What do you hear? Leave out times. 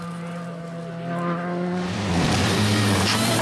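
Rally cars driven flat out on a loose gravel stage, one after another. Their engines rev hard and step through gear changes, getting louder and fading as each car passes, with tyre and gravel noise underneath.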